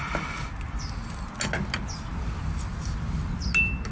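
Steel rear drum-brake hardware (shoes, springs and adjuster parts) clicking and clinking as it is pushed into place by hand on the backing plate. A couple of clicks come about one and a half seconds in, and two more near the end, the last with a short metallic ring.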